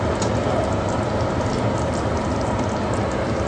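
Creamy chicken curry sauce simmering in a non-stick frying pan: a steady low bubbling with faint small pops.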